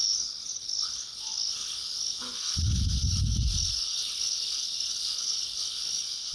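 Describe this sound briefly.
A steady, high-pitched, fast-pulsing chorus of insects.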